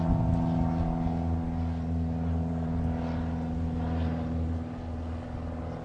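A steady engine drone that slowly fades away.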